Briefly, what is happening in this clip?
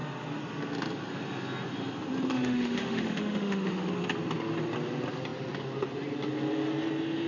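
A pack of Legends race cars running on the track, their Yamaha motorcycle engines revving up and down as they race past.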